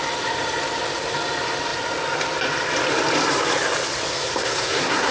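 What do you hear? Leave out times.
Beef chunks sizzling in hot oil in a stainless steel pot, stirred with a wooden spatula as the meat browns.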